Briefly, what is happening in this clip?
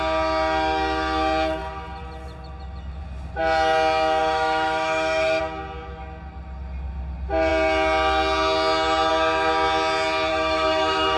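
Union Pacific freight locomotive's multi-note air horn blowing a series of blasts as the train approaches: a long one, a short one, a long held one.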